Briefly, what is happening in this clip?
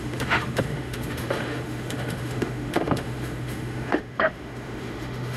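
Cookware being handled on a gas stovetop: a pan and utensils clink and knock.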